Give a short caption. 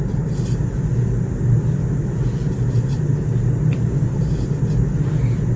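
Steady low background hum, with a few faint light ticks.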